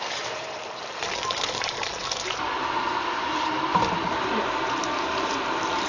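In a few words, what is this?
pouring water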